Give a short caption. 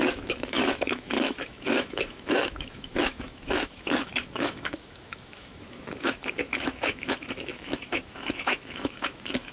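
Close-miked chewing of deep-fried shumai (pork dumplings), with crisp crunching bites.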